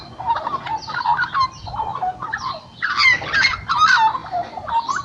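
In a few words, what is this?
magpie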